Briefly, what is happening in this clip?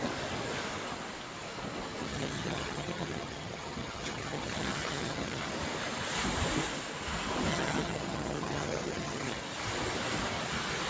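Ocean surf breaking and washing up the beach, the noise swelling and easing with each wave, with wind buffeting the microphone.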